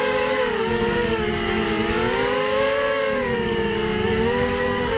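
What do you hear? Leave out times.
FPV quadcopter's electric motors and propellers whining, heard close from the drone's own camera. Several close pitches drift up and down together as the throttle changes through the flight.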